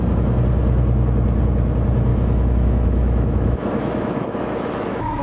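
Tour boat's engine running steadily, heard as a loud low drone from on board. About two-thirds of the way through, the low rumble drops away as the engine eases off near the cave entrance.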